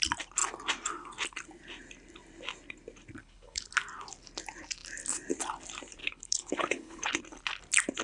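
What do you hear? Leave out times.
A person chewing roast chicken close to the microphone: wet mouth sounds with many sharp clicks, continuing without a break.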